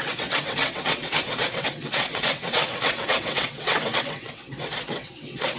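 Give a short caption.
Beetroot being grated on a new metal box grater.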